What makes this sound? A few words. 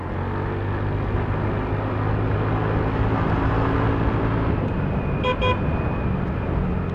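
scooter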